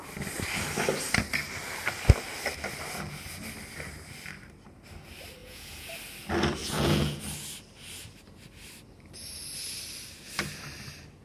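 Plastic Lego train cars rolling and rubbing along a wooden tabletop as they are pushed by hand, with scattered sharp clicks and knocks of plastic bricks, the loudest about two and a half seconds in. A short pitched sound rises and falls at the very start.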